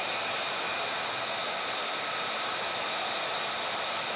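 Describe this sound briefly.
F-35 Lightning II's Pratt & Whitney F135 turbofan idling on the ground with its engine running through hot-pit refueling. It makes a loud, steady rush with several high whining tones over it.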